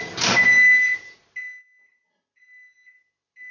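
Microwave oven's running hum stops right at the start as its heating cycle ends, followed by its high end-of-cycle beeps and a loud clunk of the door being opened less than half a second in. Fainter beeps at the same pitch come later, the last one near the end.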